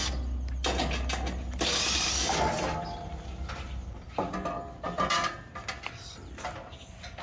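Tools and the sheet-metal cover of an air-conditioner condenser being worked open. Two short loud rasping bursts come at the start and about one and a half seconds in, followed by lighter metal clicks, clanks and rattles.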